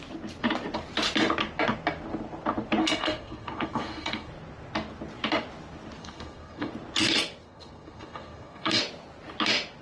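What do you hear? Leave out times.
Irregular metallic clicks and knocks of steel gears and a shaft being handled and seated in a Honda Prelude transmission's aluminium case as the reverse idler gear is fitted.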